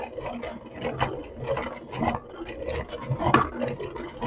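Dahle 133 hand-crank pencil sharpener being cranked, its helical cutter shaving a colored pencil with a repeated rasping grind. The point is still being cut; the sharpener stops on its own when it is finished.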